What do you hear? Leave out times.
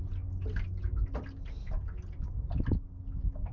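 Small waves lapping and slapping irregularly against a fishing boat's hull, over a steady low hum.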